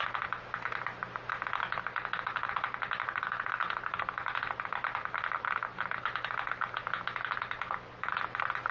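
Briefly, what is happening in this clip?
Fast typing on a TX66 custom mechanical keyboard with lubed switches and stabilizers: dense runs of key clacks broken by short pauses.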